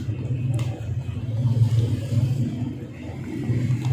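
Steady low machine hum, with a couple of short clicks in the first second.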